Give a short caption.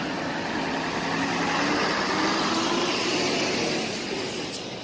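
Heavy military trucks and armoured vehicles of a convoy driving past close by, their diesel engines running loud.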